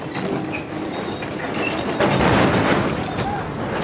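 Steady mechanical noise of a stone saw cutting a marble block, building up and loudest a little past halfway.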